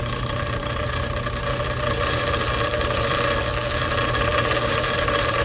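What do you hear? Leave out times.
Bench grinder motor humming steadily while a flathead screwdriver blade is sharpened against the grinding wheel.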